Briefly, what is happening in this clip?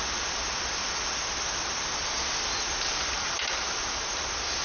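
Steady background hiss, with faint clicks of a steel O-ring pick working at a pressure washer pump's piston housing to pry out its seals.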